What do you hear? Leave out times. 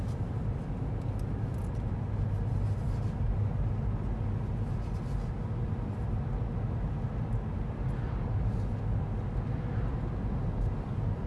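Steady low rumble of a car driving, tyre and engine noise heard from inside the cabin.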